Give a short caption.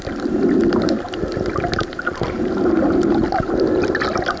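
Underwater sound picked up by a submerged waterproof compact camera.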